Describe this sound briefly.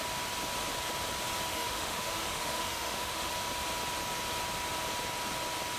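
Model flying wing's motor and propeller running at a steady whine under loud wind rush on its onboard camera's microphone.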